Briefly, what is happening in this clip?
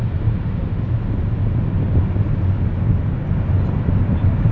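A Boeing 747-400ER's four General Electric CF6-80C2 turbofans at takeoff power through the takeoff roll.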